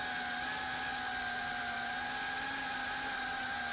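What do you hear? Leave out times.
FPV racing quadcopter's motors and propellers whining loudly and steadily, heard from its onboard camera, the pitch dipping and swelling briefly with throttle changes.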